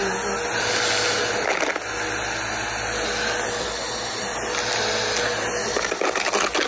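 Upright bagless vacuum cleaner running steadily with a constant whine while pushed over grass and bare dirt. A short burst of clattering about one and a half seconds in and a run of rapid rattling clicks near the end as rocks and debris are sucked up.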